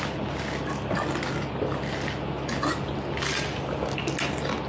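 A person drinking from a small bottle and swallowing: a few soft mouth clicks and swallows over a faint steady low hum.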